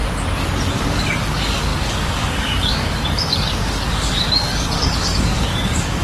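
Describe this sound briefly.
Birds chirping and calling in quick, high, scattered notes over a steady low rumble of outdoor background noise.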